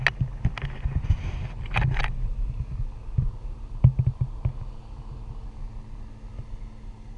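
Wind buffeting the microphone of a handheld action camera, a steady low rumble, with several sharp knocks and rustles from handling of the camera pole, the loudest about three and a half seconds in.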